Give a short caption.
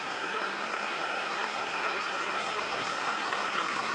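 John Deere tractor's diesel engine running as it drives carrying a loaded grape bin.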